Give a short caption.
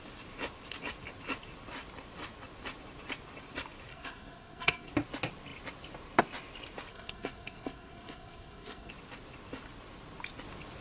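Someone eating at a dinner table: scattered small clicks and taps of chopsticks, tableware and chewing.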